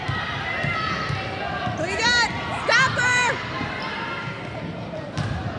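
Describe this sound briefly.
A basketball bouncing and dribbling on a hardwood gym floor.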